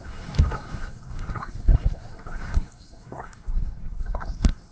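Water and antifreeze gurgling and bubbling in a boat motor's water-cooling hoses and reservoir as the circuit is filled, with dull knocks and bumps from the hoses being handled, loudest about two seconds in and again near the end.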